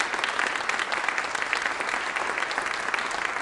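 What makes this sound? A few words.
applause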